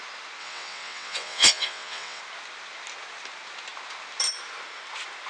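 Metal motorcycle parts (a lamp housing and its steel bracket) being handled and knocked on a concrete ledge. There is one sharp knock, the loudest sound, with small clicks just before and after it, and later a short ringing metal clink, over a steady hiss.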